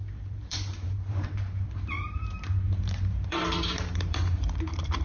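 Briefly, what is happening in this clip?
Blue-and-gold macaw rummaging with its beak in a stainless steel food bowl, giving scattered clicks and short clattering bursts.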